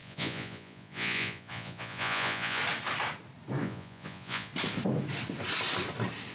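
Cordless drill/driver running in several short bursts, driving screws into a plywood baseboard.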